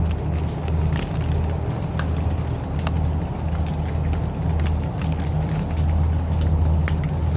Porte-Joie, France - Soft rain
A soft rain is falling onto the trees, on the quiet Seine river bank.
September 2016